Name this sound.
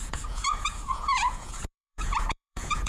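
marker pen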